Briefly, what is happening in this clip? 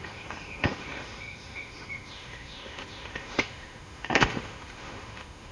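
Camouflage pop-up hunting blind being set up: five sharp snaps and knocks as its hubs and walls pop out into shape.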